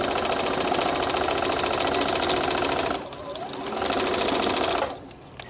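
Juki domestic sewing machine stitching a seam at a fast, steady rate. It eases off briefly about three seconds in, runs again, then stops about five seconds in.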